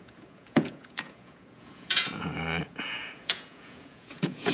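A handful of sharp clicks and light knocks from hand tools working on an ATV's fuel line, spaced irregularly, with a brief mumbled voice partway through.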